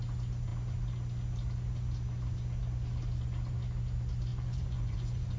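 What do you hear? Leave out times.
Stampin' Blends alcohol marker nib scratching and tapping lightly on cardstock while colouring, in faint irregular strokes, over a steady low hum.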